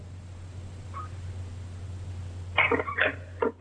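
Telephone line noise during a pause in a call: a steady low hum with faint hiss. Near the end come a few short voice sounds, under a second in all.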